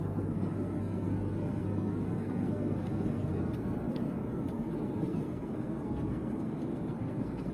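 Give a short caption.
Car driving at steady speed, heard from inside the cabin: a low engine hum with tyre and road rumble.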